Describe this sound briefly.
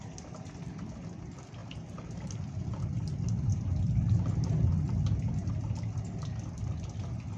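Steady rain falling, with a patter of many small drops.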